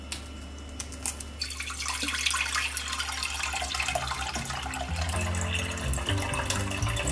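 Water poured from a plastic pitcher into a small saucepan: a steady splashing pour that starts about one and a half seconds in and stops just before the end. Before it, a few light clicks.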